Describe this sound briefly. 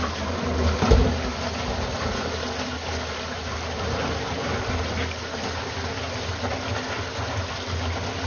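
Water churning and splashing as a submersible pump is test-run in an oil drum, pumping water out through a hose onto gravel. The sound is a steady rush with a low hum underneath.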